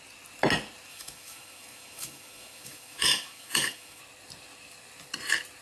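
A knife clinking against a dish as cooked chicken leg meat is cut away from the bone. There are about five sharp knocks at uneven intervals, and the loudest comes about three seconds in.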